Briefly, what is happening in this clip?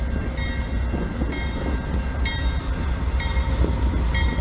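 A Canadian National freight train's diesel locomotives pass close by, their engine rumble building as the lead units arrive.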